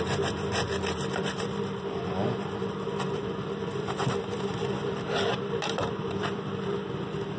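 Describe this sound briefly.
A serrated knife saws through a toasted club sandwich, and the crisp bread rasps in short scrapes.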